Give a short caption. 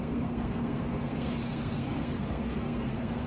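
Bucharest Metro train running at a station, a steady loud rumble with a thin steady whine above it and two short bursts of hiss along the way.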